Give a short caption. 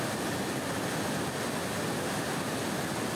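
Rain-swollen waterfall and torrent rushing over a stone weir: a steady, unbroken rush of water.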